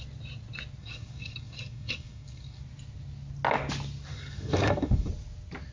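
Light metallic clicking of tools and valve-spring parts being worked on an LS cylinder head, about three small clicks a second, over a steady low hum. A sharp clank comes about three and a half seconds in and a heavier clatter a second later.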